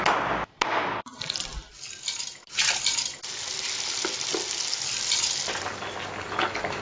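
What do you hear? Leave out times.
Close-up kitchen cooking sounds.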